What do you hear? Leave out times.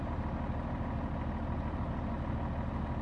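2001 Freightliner FL112 tri-axle dump truck's diesel engine idling steadily.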